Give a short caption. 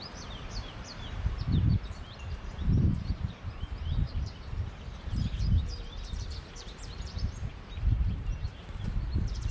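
Outdoor songbirds chirping and calling in quick, high notes, over gusty low rumbling of wind on the microphone.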